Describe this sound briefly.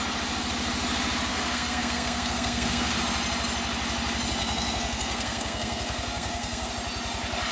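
Large vertical band saw running with a steady hum while ripping a teak log.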